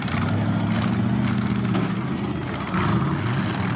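Demolition-derby pickup truck engines running and revving, with the engine pitch rising and falling and a louder burst of revving about three seconds in.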